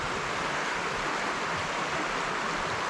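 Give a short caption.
Shallow rocky creek flowing over riffles: a steady, even rush of water.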